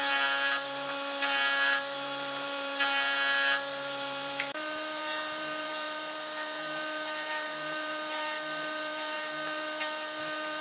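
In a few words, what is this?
jointer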